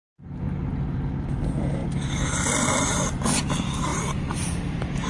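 A small dog breathing noisily, loudest around the middle, over a steady low car-cabin rumble.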